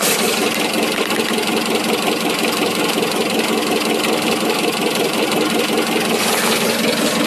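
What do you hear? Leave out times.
Car engine idling steadily, with a fine rapid ticking in its note.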